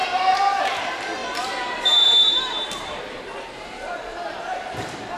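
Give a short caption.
Echoing volleyball rally in a hardwood gym.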